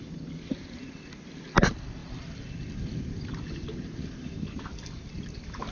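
Spinning reel being cranked to bring in a small fish, which splashes at the surface near the end, over a steady low rumble of wind on the microphone. A sharp knock about one and a half seconds in is the loudest sound.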